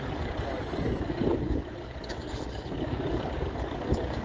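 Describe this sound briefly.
Vintage tractor engine running steadily as it pulls a trailed plough through the ground.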